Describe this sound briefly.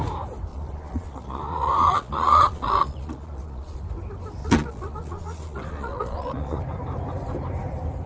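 Hens clucking.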